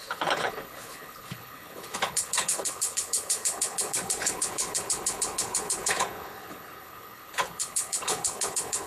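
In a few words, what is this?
stove igniter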